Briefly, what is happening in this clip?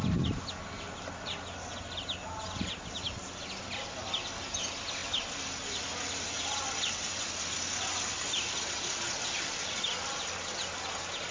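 Many birds chirping and calling in quick, short high notes, over a steady outdoor hiss.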